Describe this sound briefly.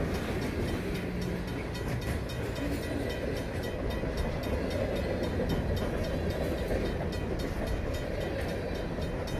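Union Pacific freight train's cars rolling steadily past at low speed, wheels clattering over the rail joints: refrigerated boxcars.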